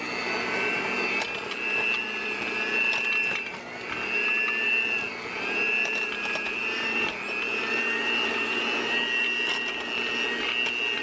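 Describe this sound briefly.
Electric hand mixer running steadily with its beaters shredding cooked chicken breasts, a whine whose pitch dips briefly a few times under load, with a few light clicks.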